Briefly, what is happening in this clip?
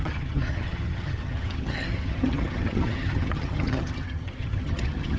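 Wind buffeting a handlebar-mounted GoPro on a mountain bike riding down a rough trail, with the bike rattling and clicking over bumps throughout.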